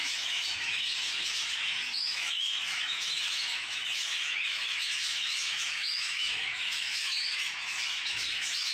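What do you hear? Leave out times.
Many budgerigars chirping and chattering together: a steady warble with repeated short, high chirps.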